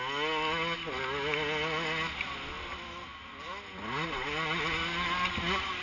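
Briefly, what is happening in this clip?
KTM 125 two-stroke motocross bike engine ridden hard, the revs climbing and falling again and again as the rider accelerates, shifts and backs off through the turns. A few short knocks from the bike hitting bumps.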